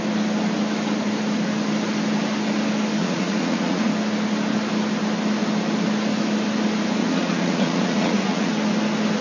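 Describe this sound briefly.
Diesel wheel loaders working beach sand, a steady engine hum over a constant rushing noise.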